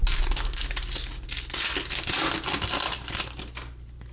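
Foil wrapper of a Panini Contenders football card pack crinkling as it is torn open and the cards are pulled out. The crackling stops about four seconds in.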